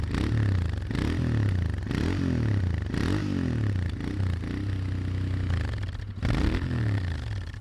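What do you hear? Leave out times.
Royal Enfield Interceptor 650's 648 cc parallel-twin engine heard through its stock chrome silencers.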